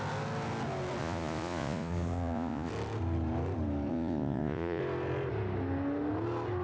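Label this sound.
race car engine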